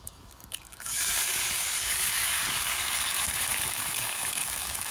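An egg cracked into a hot cast-iron skillet: a few small clicks as the shell breaks, then about a second in a sudden steady sizzle as the egg hits the hot pan and starts frying.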